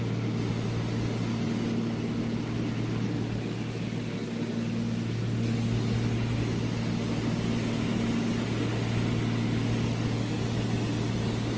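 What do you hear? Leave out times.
Small propeller aircraft's engine droning steadily in flight, heard from inside the cabin, with a constant low hum.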